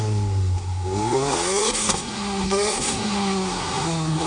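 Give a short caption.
Citroen DS3's 1.6 THP turbocharged four-cylinder petrol engine through a Milltek non-resonated cat-back exhaust.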